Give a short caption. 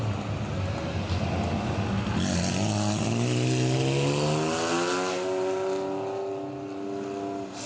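Several small rally cars driving through a hairpin one after another, their engines revving up and down, the pitch climbing and dropping again and again as they shift.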